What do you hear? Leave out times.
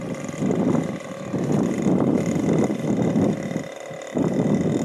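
High-pitched engine whine of a small racing speedboat running laps on open water, the pitch climbing gradually.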